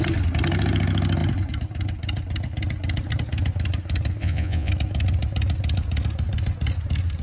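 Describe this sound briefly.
Chopper motorcycle engine running.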